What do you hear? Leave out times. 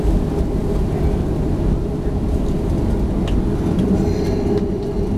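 Cabin noise of a Boeing 737-500 taxiing: a steady low rumble of its CFM56-3 engines at taxi idle and the landing gear rolling over the taxiway.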